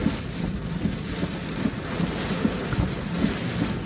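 Strong storm wind rushing steadily, with irregular gusts thumping on the microphone.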